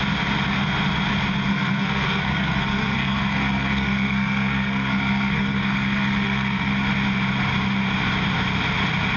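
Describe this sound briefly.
Light floatplane's piston engine and propeller running steadily in flight, with heavy rushing wind on a microphone mounted outside the aircraft.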